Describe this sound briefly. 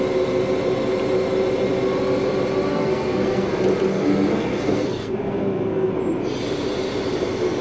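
Peterbilt V100 heavy wrecker's diesel engine running with its hydraulic winch pulling cable under load. It makes a steady drone with several whining tones that slowly slide in pitch.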